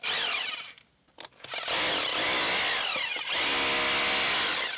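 Electric rotary hammer in chisel mode hammering old plaster off a slate rubble-stone wall. It runs in three bursts: a short one, a pause of about a second, then two longer runs.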